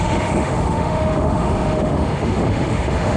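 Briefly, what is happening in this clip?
Jet airliner engines running, a steady whine over a dense rumble.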